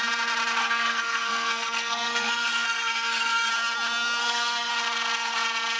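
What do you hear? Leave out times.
Homebuilt Arduino/GRBL CNC mill engraving wood: the Foredom flexible-shaft rotary tool spindle runs with a steady whine, while the stepper motors' tones keep gliding up and down in pitch as the axes move.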